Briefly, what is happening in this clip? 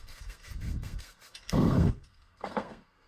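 Handling noises from a spray-paint stencil being taken off: about four short rustling, knocking bursts as the spray cans weighting the paper stencil are lifted away and the stencil is peeled off the painted board.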